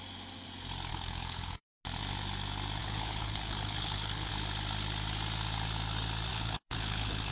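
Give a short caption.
Massey Ferguson 7250 DI tractor's three-cylinder diesel engine running steadily under load as its rotavator churns a flooded paddy field.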